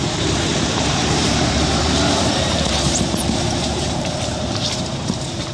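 A steady rumble of a motor vehicle going by, swelling to its loudest about one and a half seconds in and then slowly fading. A brief high squeak comes a little past the middle.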